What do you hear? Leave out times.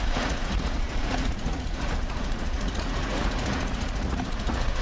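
A bicycle being pushed along paving, with a steady rapid rattling and a low rumble from the bike and its rolling wheels.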